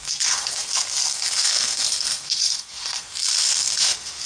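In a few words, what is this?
tape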